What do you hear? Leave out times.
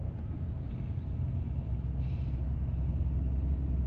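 Scania multi-axle coach running at road speed: a steady low engine and road rumble, with several brief hissing sounds spread through it.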